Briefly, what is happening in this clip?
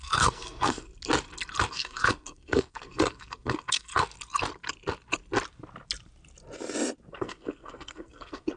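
Close-miked chewing of crisp food, a long run of quick crunches, broken by a few longer, louder noises.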